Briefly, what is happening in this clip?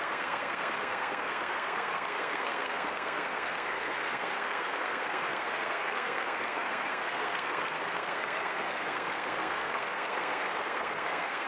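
Large audience applauding.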